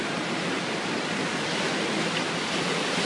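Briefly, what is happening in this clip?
Ocean surf breaking and washing over a black lava-rock shoreline.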